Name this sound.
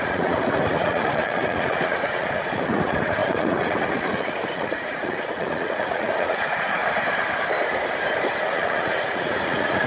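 freight train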